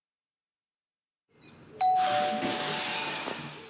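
Dead silence for the first second and a half. About two seconds in, a doorbell chimes a two-note ding-dong, high then lower, ringing out and fading.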